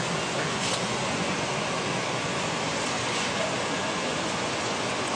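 A diesel motor coach running as it pulls slowly in close by, a steady, even rush of engine and air noise.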